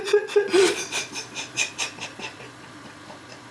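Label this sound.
laughter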